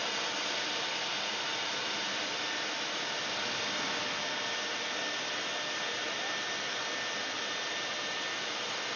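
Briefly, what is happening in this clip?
CNC router spindle running at speed as its bit cuts a raised-panel door profile into a board: steady cutting noise with a constant spindle whine.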